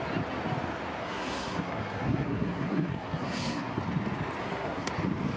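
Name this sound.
fire engine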